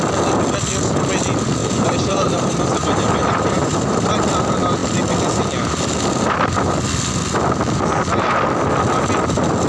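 Steady rush of wind and road noise on a moving motorcycle, with the bike's engine running underneath.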